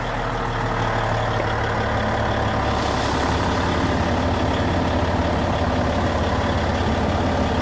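Caterpillar D9T dozer's C18 diesel engine idling steadily.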